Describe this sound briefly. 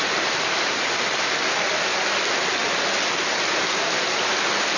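Heavy rain pouring down on a lawn and leafy shrubs: a steady, even hiss of a downpour.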